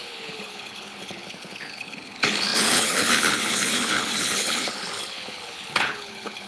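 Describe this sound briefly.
Electric miter saw motor coasting down after a cut, its whine falling in pitch as it fades.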